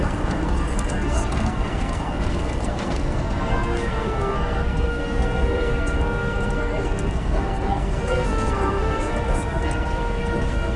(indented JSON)
{
  "title": "Manchester City Centre - Manchester Buskers",
  "date": "2009-10-12 16:00:00",
  "description": "Perhaps the most annoying buskers in the world!",
  "latitude": "53.48",
  "longitude": "-2.24",
  "altitude": "52",
  "timezone": "Europe/London"
}